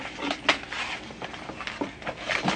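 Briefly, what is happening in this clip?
Wig packaging being handled and turned over.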